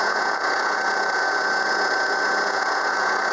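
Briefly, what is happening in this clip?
Helicopter running steadily in flight, heard from inside the cabin: a constant engine whine made of several high tones over a steady rushing drone.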